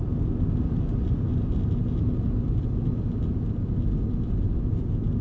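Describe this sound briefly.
Steady low road and tyre noise inside a moving car's cabin, with a faint steady hum underneath.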